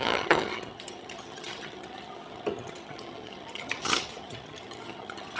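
A few brief clinks and knocks of chopsticks, plates and drinking glasses on a table while eating and drinking, the sharpest about four seconds in, over a steady low room hum.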